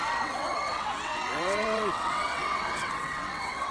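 A crowd of fans cheering and calling out, a steady din of many voices with single voices rising and falling above it, the clearest about one and a half to two seconds in.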